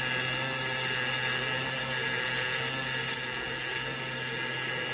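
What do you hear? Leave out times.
Automatic wire-fed arc welding machine laying a circumferential deep-groove weld where the rod eye meets a rotating hydraulic cylinder rod: the welding arc runs steadily over the hum of the machine.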